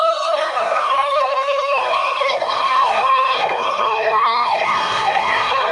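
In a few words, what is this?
siren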